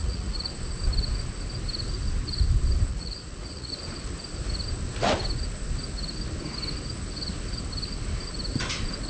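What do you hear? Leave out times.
A 2 hybrid golf club striking the ball off the tee.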